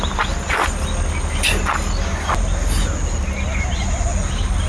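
Several sharp steps or scuffs of trainers on an asphalt road in the first two and a half seconds, over a steady low rumble, with faint short chirps near the end.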